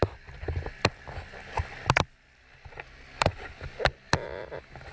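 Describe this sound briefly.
Water against a small open boat in a choppy sea.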